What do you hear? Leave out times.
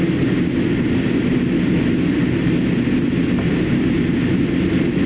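Steady cabin noise inside a Boeing 787-8 airliner taxiing on the ground: an even low hum from the engines at taxi power.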